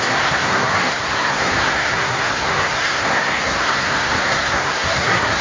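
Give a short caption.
Hailstorm with heavy rain: hailstones and rain pelting a wooden deck, railings and garden plants, a steady dense hiss with scattered sharper hits.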